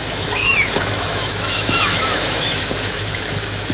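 Watery ambience over a steady low hum, with short high squeaky glides scattered through it.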